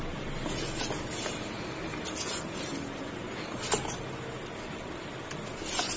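Steel spoon stirring thick semolina idli batter in a metal bowl: a soft, wet stirring noise with a few sharp knocks or scrapes of the spoon against the bowl, one about three and a half seconds in and a short cluster near the end.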